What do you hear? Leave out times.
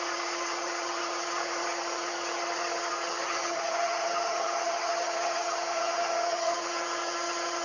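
High-speed spindle of a CNC-Step High-Z CNC router running a small end mill through metal plate under coolant spray.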